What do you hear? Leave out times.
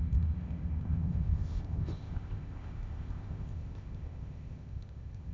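Off-road vehicle driving on a dirt desert track, heard from inside the cabin: a steady low rumble of engine and tyres on the rough surface.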